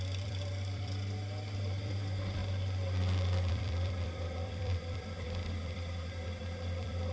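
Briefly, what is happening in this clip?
Motorcycle engine running steadily at cruising speed, with wind noise, as heard from a camera on the bike's handlebars.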